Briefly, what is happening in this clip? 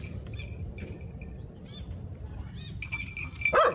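Dog barking at a cat in short, sharp single barks.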